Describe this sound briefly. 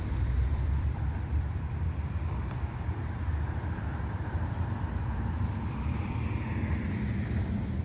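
Street ambience.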